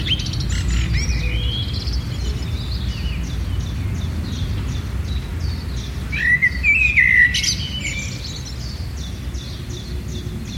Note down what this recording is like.
Beilngries, Pauliweg 1 - Garden ambience. There may be nothing exceptional about this recording. Anyway, recorded where I grew up thirty years ago, this is more or less the soundscape of my childhood. [Hi-MD-recorder Sony MZ-NH900, external microphone Beyerdynamic MCE 82]